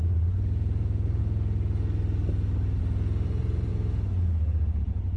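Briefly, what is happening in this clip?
Yamaha Wolverine RMAX 1000 side-by-side's parallel-twin engine running at low speed while crawling over rock, its pitch rising and falling a few times with the throttle. A few sharp knocks and clatter are heard along the way.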